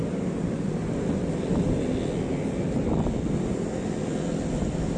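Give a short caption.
Steady, loud low rumble of wind buffeting the microphone on an exposed rooftop.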